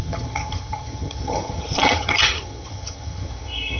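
Tarot cards being handled: two sharp clicks about half a second apart near the middle as a card is drawn and snapped from the deck, with fainter card-handling ticks around them.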